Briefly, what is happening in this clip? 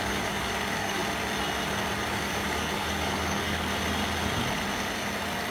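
Philips induction cooktop running under a steel pot of water: a steady fan whir with a low electrical hum.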